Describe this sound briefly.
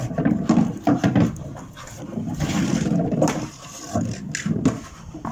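Staffordshire bull terrier growling in play in rough, uneven spells as it pushes a ball across wooden decking, with scattered knocks from the ball and its paws on the boards.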